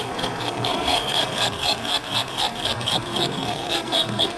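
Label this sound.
laughter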